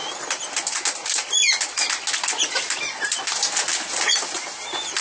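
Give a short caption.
Dense, rapid crackling and rustling.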